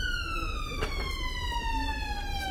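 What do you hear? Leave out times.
Emergency vehicle siren sounding a slow wail.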